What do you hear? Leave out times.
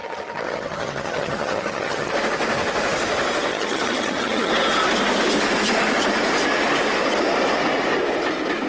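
Steam-hauled passenger train, a New South Wales 38 class Pacific locomotive and its carriages, running past on the rails with steady train noise.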